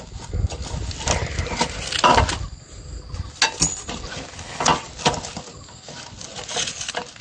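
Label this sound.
bamboo sticks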